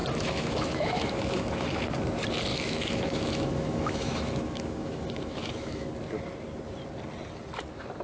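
Water lapping against a small wooden outrigger canoe on a calm sea, with scattered light knocks and a faint steady hum; the sound slowly fades over the last few seconds.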